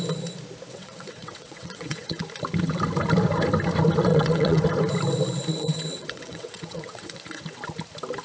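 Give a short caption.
Scuba diver breathing through a regulator underwater.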